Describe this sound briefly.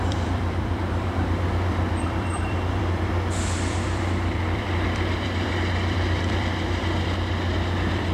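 Diesel passenger locomotives running at a station platform.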